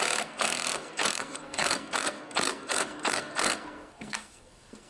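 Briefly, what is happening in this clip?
Milwaukee cordless impact driver driving screws into a wooden window frame.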